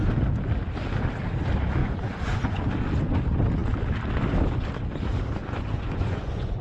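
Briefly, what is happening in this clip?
Wind blowing hard across the microphone, with sailcloth flapping and rustling as a headsail is hauled down and gathered in on a sailboat's foredeck.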